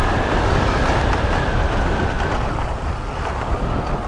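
Motorcycle running while being ridden over a rough dirt track, heard as a loud, steady rumble mixed with wind buffeting the microphone.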